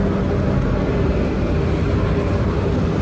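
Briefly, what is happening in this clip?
Steady low rumble of an underground railway platform.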